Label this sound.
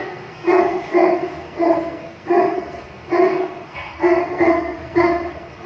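dog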